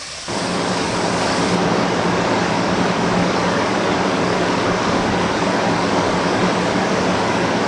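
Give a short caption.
Water trickling down a small rock cascade into a stream.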